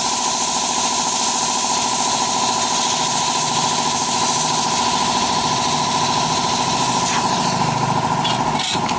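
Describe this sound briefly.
A small electric motor running with a steady hum and whine.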